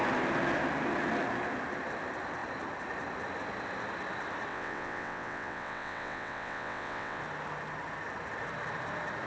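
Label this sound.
vehicle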